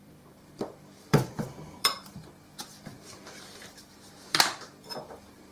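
Dessert spoon clinking and scraping in a china bowl while a plastic squeeze bottle of mayonnaise is squeezed and set down on the worktop: a scatter of separate knocks and clicks, the loudest about four and a half seconds in.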